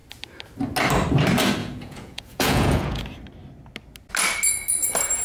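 Car door of a 1968–70 Dodge Super Bee being worked and then shut with a solid thunk about two and a half seconds in, after light clicks of the handle and latch. A brief ringing tone follows near the end.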